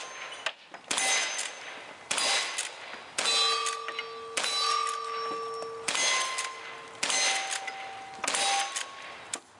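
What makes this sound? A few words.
gunshot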